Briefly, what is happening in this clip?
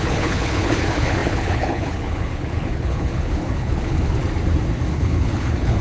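Steady engine and road noise inside a moving truck's cab on a wet road.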